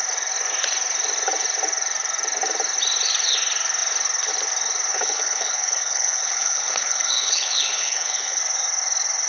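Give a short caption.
Autumn insects, crickets or similar, singing in a steady high continuous trill.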